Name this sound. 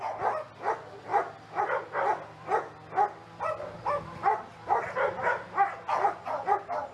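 dog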